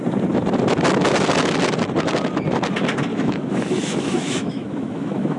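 Wind buffeting a phone's microphone on a moving steel roller coaster, over the steady rumble of the train on its track, with a sharper hiss of wind about four seconds in.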